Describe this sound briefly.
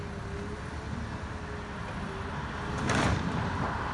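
Heavy construction machinery's diesel engines running with backup alarms beeping.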